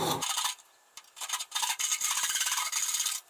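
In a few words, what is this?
hand saw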